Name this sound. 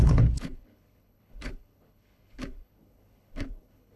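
door handle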